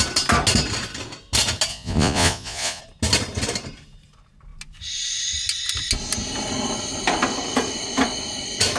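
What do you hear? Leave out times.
An Aladdin kerosene heater being handled and lit. First comes a run of sharp clicks and knocks.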